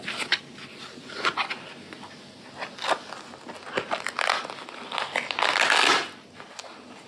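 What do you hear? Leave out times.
Stiff plastic Elizabethan collar (cone) rustling, crinkling and clicking as it is handled and adjusted around a cat's neck. The sound comes as scattered clicks and rustles.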